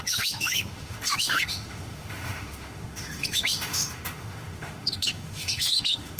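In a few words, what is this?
lovebird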